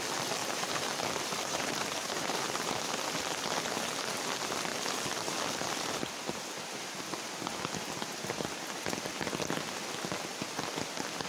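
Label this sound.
rain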